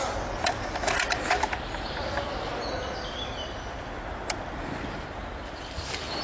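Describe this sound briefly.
Sharp cracks of airsoft guns firing.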